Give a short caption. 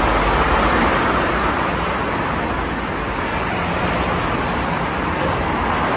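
Busy elevated subway platform ambience: a steady hum and bustle.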